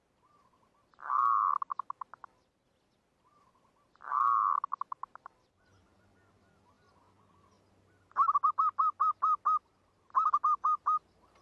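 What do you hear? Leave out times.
Zebra doves cooing.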